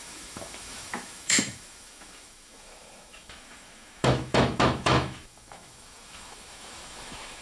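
Four quick knocks on a door, about a quarter of a second apart. A single sharp click comes a little over a second in.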